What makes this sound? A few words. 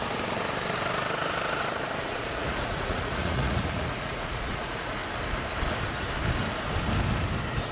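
motorcycle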